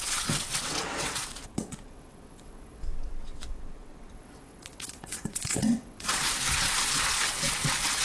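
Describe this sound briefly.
Kitchen food-preparation handling sounds.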